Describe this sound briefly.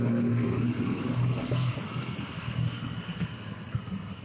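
Road traffic going past.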